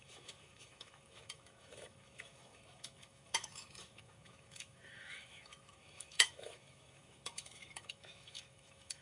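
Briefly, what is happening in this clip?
Metal spoons clinking and scraping against ceramic plates and bowls during a meal: scattered light clinks.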